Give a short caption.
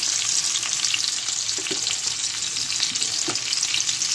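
Chicken pieces in egg coating shallow-frying in hot oil in a black iron pan: a steady crackling sizzle with fine spitting pops.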